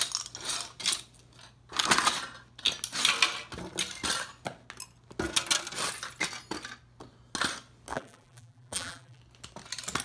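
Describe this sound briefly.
Heavy leather boots stamping on and grinding into the broken parts of an old tube radio on a concrete floor: irregular crunching and cracking of wood, board and cardboard, mixed with metallic clinks and clatter from speaker frames and other metal parts.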